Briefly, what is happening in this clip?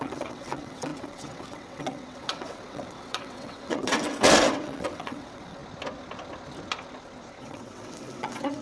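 An engine idles steadily under lashing work on a steel trailer deck.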